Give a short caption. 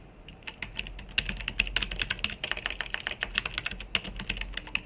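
Typing on a computer keyboard: quick runs of keystrokes in bursts, broken by short pauses.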